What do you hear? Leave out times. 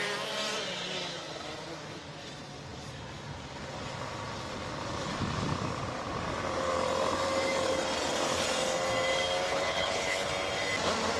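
Competition car engines revving hard, the engine note climbing in pitch again and again as the cars accelerate through the gears.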